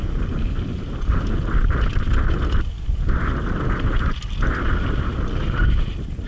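Mountain bike descending a rocky dirt singletrack: tyres rolling and crunching over loose dirt and stones, the bike rattling, and wind rumbling on the camera's microphone.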